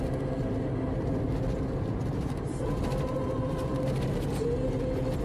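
A road vehicle driving along a paved road: a steady engine hum under loud road and wind noise, its pitch shifting slightly a few times.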